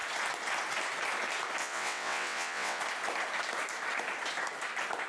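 Audience applauding, a dense steady clapping of many hands, beginning to die down near the end.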